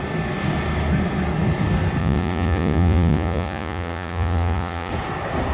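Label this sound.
aircraft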